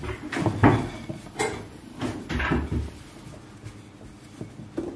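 Wooden rolling pin rolling out dough on a stone countertop: a run of irregular knocks and rumbling bumps for about three seconds, then a few faint clicks.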